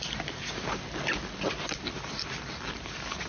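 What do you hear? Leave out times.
Three-week-old pug puppies licking and smacking at soft fresh food on a plate, their first tastes of solid food: a faint, irregular stream of small wet clicks and smacks.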